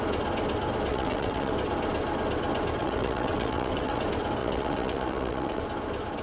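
BR Class 25 diesel locomotive's Sulzer six-cylinder engine idling steadily while the locomotive stands in the station, beginning to fade near the end.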